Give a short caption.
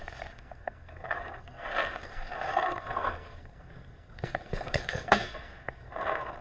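Footsteps crunching and rustling through grass and dry leaves as a paintball player moves up on foot.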